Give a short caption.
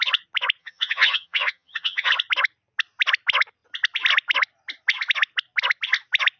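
Common quail calls from a quail-calling lure recording.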